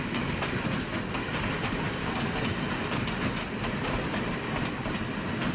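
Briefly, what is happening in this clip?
A train running along the track: a steady, even rumble with no breaks.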